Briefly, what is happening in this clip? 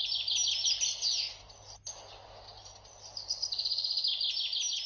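Birdsong.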